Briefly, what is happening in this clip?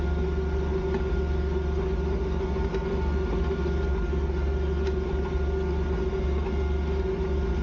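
Kubota B2320 compact tractor's three-cylinder diesel engine running steadily under load while it pulls a grading scraper through loose dirt.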